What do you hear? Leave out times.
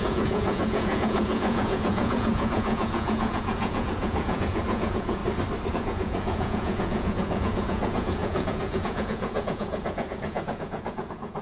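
Steam locomotive running at speed, its exhaust chuffing in a quick, even rhythm.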